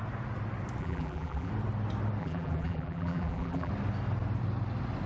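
A steady low mechanical hum under an even rush of noise, like nearby road traffic and an idling vehicle.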